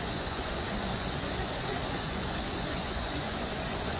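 Chorus of cicadas, a steady, unbroken high-pitched hiss.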